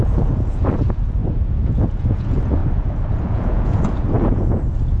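Wind buffeting the action camera's microphone over open water, a steady low rumble, with a few brief sharper sounds about half a second in and around three and a half seconds in.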